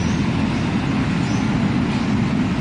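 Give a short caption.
Steady road traffic noise: a dense low rumble of cars and other vehicles passing on a nearby road, with faint high chirps above it.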